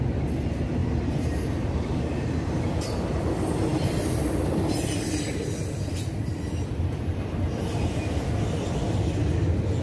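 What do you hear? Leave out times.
Double-stack intermodal container train's well cars rolling past: a steady rumble of steel wheels on rail, with high wheel squeals coming and going and a few sharp knocks at rail joints.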